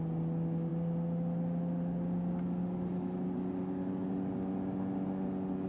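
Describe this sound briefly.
Turbocharged Acura NSX's mid-mounted V6 engine running steadily at low speed, heard from inside the cabin.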